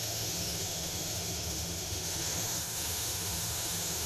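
Melted butter with garlic paste sizzling and bubbling in a nonstick wok: a steady hiss over a steady low hum.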